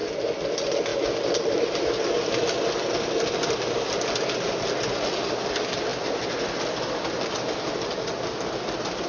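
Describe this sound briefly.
O scale model freight trains rolling along the layout's track: the wheels click over the rail joints over a steady motor hum.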